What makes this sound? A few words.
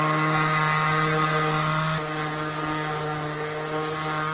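orbital sander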